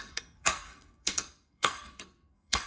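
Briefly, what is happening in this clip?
Ball-peen hammer striking a steel drift held against the threaded bearing adjuster ring of an M80 differential housing, tapping the ring round to undo it. The strikes are sharp and metallic.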